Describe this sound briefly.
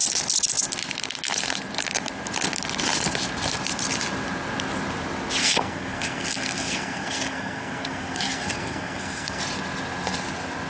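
Foil trading-card booster packs being torn open and crinkled in three loud bursts, with quieter clicks and rustles of cards being handled and flicked through in between.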